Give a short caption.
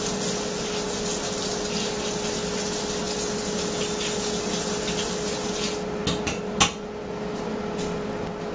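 Kitchen cooking sounds.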